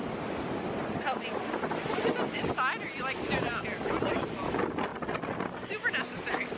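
Wind buffeting the microphone, with women's voices and laughter mixed in.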